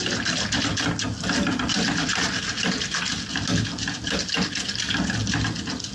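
Wire whisk stirring milk in an aluminium saucepan, the wires ticking and scraping faintly and irregularly against the pan.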